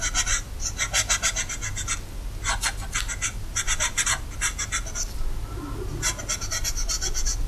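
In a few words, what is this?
blending stump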